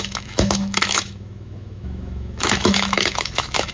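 Crackling and snapping as a car tyre rolls slowly onto a toy car and presses down on it: a run of sharp cracks, a pause of about a second, then another run of cracks.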